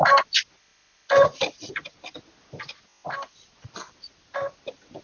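Sewing machine sewing a blanket stitch slowly around a tight curve, heard as faint, separate clicks and knocks, one stitch at a time, the two loudest about a half and one and a half seconds in and fainter ones after.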